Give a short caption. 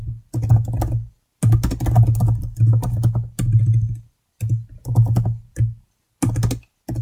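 Typing on a computer keyboard in bursts of rapid key clicks with short pauses between. A low hum comes in with each burst of typing.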